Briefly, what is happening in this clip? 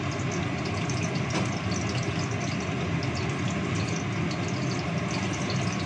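Kitchen range hood fan running steadily.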